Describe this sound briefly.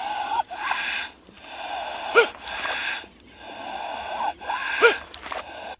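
Horse neighing and blowing: a run of harsh, breathy calls with sharp onsets.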